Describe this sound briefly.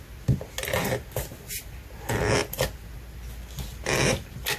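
Handheld adhesive tape runner drawn along the backs of cardstock pieces: three short, faint strokes, with light clicks and taps of paper in between.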